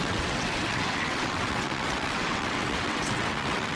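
Steady rushing outdoor noise with no voices and no distinct knocks or strokes.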